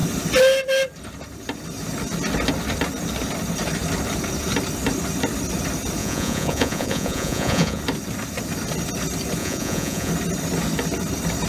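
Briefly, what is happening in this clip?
Miniature steam locomotive on 7¼-inch gauge track running steadily, heard from its cab.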